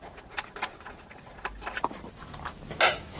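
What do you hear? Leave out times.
Small metallic clicks and ticks of an Allen key working a bolt loose on a motorcycle exhaust heat shield.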